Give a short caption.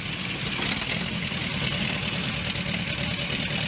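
1929 Henderson KL's air-cooled 1301 cc inline four-cylinder engine idling steadily.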